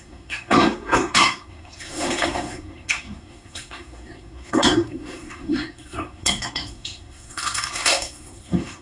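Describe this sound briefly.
Metal spoons and chopsticks clinking and scraping against ceramic bowls in irregular, scattered clicks, with some chewing between them.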